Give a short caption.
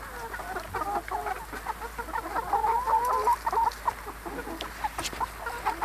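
Free-range brown hens clucking as they feed.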